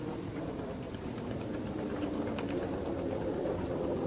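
A boat's motor running, a steady hum that slowly grows louder.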